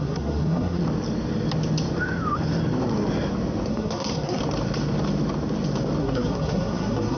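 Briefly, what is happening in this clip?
Jeep Wrangler Unlimited Rubicon engine running at low crawling speed on a rocky trail, heard from inside the cab.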